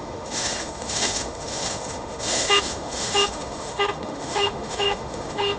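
Garrett AT Pro metal detector sweeping through weeds and dry leaves, with soft swishes of the search coil brushing the growth. From about halfway in it gives a series of short beeps, roughly two a second, as the coil passes back and forth over a target: the detector signalling a non-ferrous hit reading in the high fifties inside the notched range, the buried earring.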